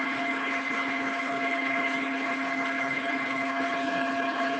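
Makita 18V brushless 2-gallon wet/dry vac dust extractor running steadily at its full 57 CFM setting: a pretty quiet, even motor whine of several tones over a hiss of rushing air.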